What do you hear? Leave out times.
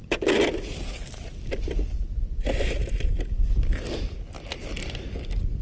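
Boots crunching and scuffing on snow-covered lake ice, with knocks and clinks from a plastic tip-up being handled.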